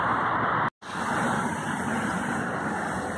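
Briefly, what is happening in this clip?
Street traffic noise outdoors.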